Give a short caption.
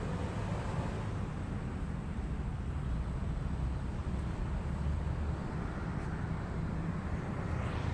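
Road traffic, a steady rumble of cars and motorbikes with swells as vehicles pass.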